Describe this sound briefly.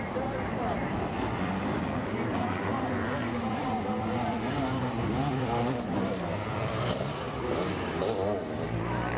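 Sidecar motocross outfits' engines revving hard as they race over a dirt track, several engines at once, their pitch rising and falling with the throttle.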